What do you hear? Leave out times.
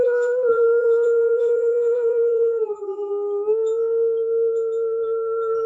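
A woman's voice toning in long, held wordless notes.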